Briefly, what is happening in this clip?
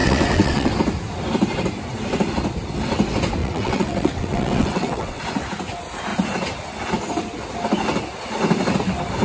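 JR Freight EH500 electric locomotive and its container wagons passing at speed, the wheels clattering rhythmically over the rail joints.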